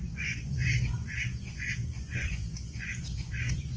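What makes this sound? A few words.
animal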